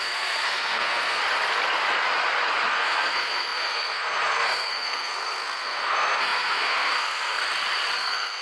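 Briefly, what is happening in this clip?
Construction-site machinery running steadily: a loud, constant mechanical noise with a thin high whine over it, swelling a little now and then.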